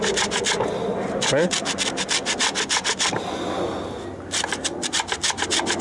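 Orange peel being grated on a stainless steel box grater: quick, rhythmic rasping strokes, several a second, in runs with a pause of about a second just past the middle.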